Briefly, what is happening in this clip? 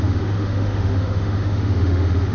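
A Mitsubishi Pajero's six-cylinder engine idling, a steady low hum.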